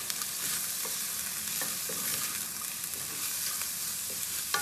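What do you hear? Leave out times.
Shredded chicken, onion and chopped celery sizzling in oil in a stainless steel wok, stirred with a wooden spatula that knocks against the pan now and then.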